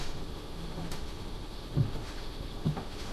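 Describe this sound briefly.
Footsteps on a studio floor.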